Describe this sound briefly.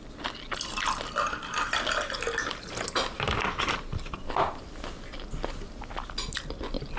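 Close-up chewing of a lettuce-leaf wrap with rice and meat: irregular crunching of fresh lettuce and wet mouth clicks, with a few sharper crunches.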